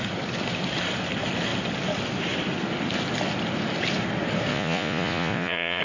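Steady outdoor background noise, with a few faint clicks near the middle. About five and a half seconds in, a loud, steady high-pitched buzz starts abruptly.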